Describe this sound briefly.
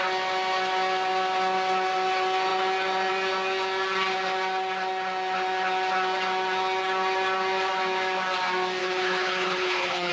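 Electric palm sander running steadily while sanding a wooden board: a constant pitched motor hum over the rasp of sandpaper on wood.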